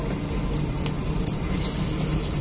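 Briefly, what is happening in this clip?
A battered cauliflower pakora frying in hot oil in a metal pot.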